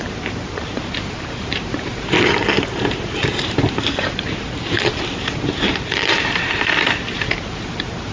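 A knife cutting down through a thick hard chocolate shell and a crispy puffed-rice and peanut filling, giving several short crackling crunches, the loudest about six seconds in.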